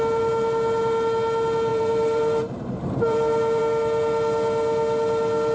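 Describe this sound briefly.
Alco WDM-3D diesel locomotive's horn sounding in repeated blasts at about 100 km/h.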